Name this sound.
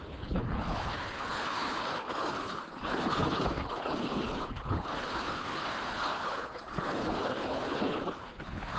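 skis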